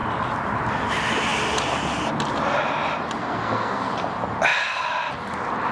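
Passing road traffic: a steady rushing of tyres and engine that fades about four and a half seconds in, followed by a brief high-pitched squeal.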